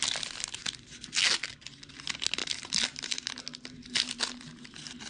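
Foil trading-card pack wrapper being torn open and crinkled, a run of irregular crackling rips.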